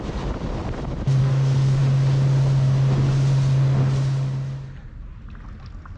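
Wind and water rush from a small motor boat under way. About half a second in this gives way abruptly to a loud, steady low engine drone heard from inside the wheelhouse at the helm. Near the end the drone cuts off, leaving faint water sounds.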